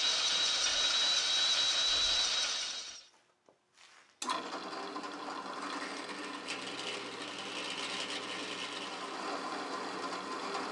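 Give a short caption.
Cordless drill boring through the steel frame of a riding lawn mower.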